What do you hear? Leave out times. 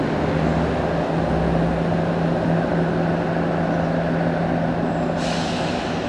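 Chiltern Railways Class 168 diesel multiple unit's underfloor diesel engines running as the train pulls away, steady and slowly fading.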